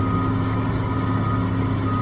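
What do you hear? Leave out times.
Backup alarm on heavy construction equipment beeping at an even pace, over a diesel excavator engine running under load.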